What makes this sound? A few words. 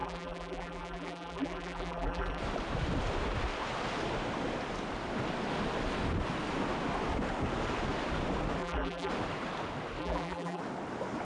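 river rapids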